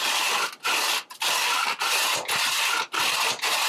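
Repeated rasping, scraping strokes, about seven in a row and each under half a second, as the Weber Summit Charcoal Grill's bottom intake vent is worked down to its smoke setting.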